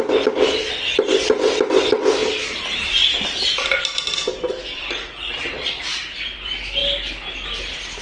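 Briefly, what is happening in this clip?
Budgerigars chattering and chirping steadily in the background.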